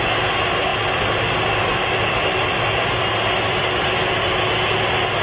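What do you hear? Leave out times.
Boeing 747's jet engines running steadily at taxi power: a continuous rushing noise with high turbine whine tones over it.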